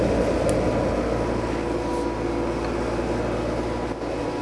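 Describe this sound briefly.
Coke fire in a blacksmith's forge under its air blast, a steady roar with a faint steady hum, as a bundle of steel bars is brought up to forge-welding heat.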